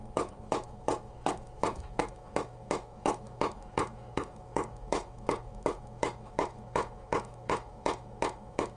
Sound effects > Objects / House appliances
TOYMisc-Blue Snowball Microphone, CU Paddleball, Being Played Nicholas Judy TDC
Someone playing with a paddleball.
Blue-brand, Blue-Snowball, foley, paddleball, play